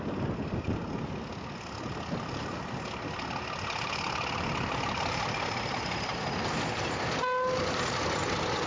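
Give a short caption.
Class 31 diesel locomotive 31452, with its English Electric 12SVT engine, approaching and passing with a passenger train.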